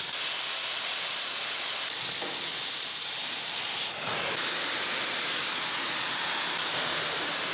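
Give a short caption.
Oxy-fuel cutting torch hissing steadily as its oxygen jet burns through steel plate. The tone of the hiss shifts abruptly a few times.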